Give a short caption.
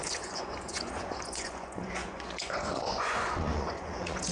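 Close-up eating sounds.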